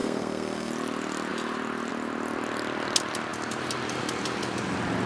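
A steady engine drone of several low tones holding an even level throughout. From about three seconds in, faint quick clicks are heard over it.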